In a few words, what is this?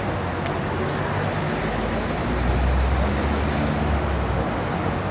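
road traffic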